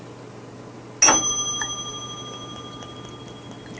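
A Korean brass (yugi) soju cup struck once, ringing with several clear high tones that fade away over about two to three seconds. The ring is called "so good".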